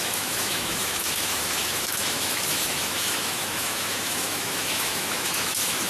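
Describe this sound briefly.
Light rain falling: a steady hiss dotted with many sharp ticks of single drops landing.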